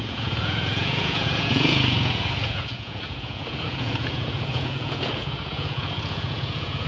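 Motorcycle engine running steadily while being ridden, heard from the rider's seat along with road and wind noise. The engine gets louder about two seconds in, eases off a second later, then holds an even note.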